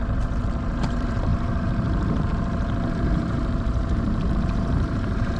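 Boat motor running steadily at trolling speed: a constant hum with a couple of held tones over a rushing low noise.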